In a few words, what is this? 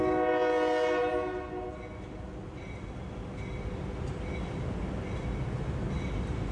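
train horn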